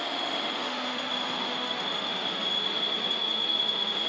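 M35A2 deuce-and-a-half truck's multifuel diesel engine running steadily, its exhaust now muffled, with a steady high whine over it. The exhaust still has a hole in it, so it is still a little loud.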